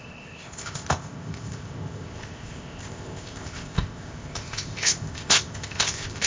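Trading cards and card packs being handled by gloved hands: a single sharp click about a second in and another about four seconds in, then clicks and light rustling that come more often toward the end. A steady low hum runs underneath.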